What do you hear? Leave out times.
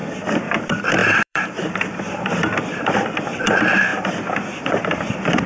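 Drain inspection camera's push rod being fed off its reel and along a drain pipe: a continuous clatter of irregular clicks and rattles.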